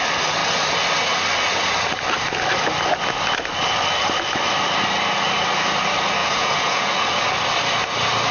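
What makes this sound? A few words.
heat gun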